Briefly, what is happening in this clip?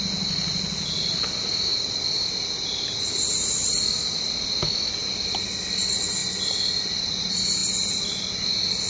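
Evening chorus of crickets and other insects: a steady high trill.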